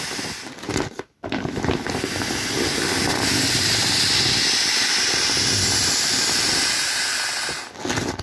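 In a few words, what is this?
inflatable boat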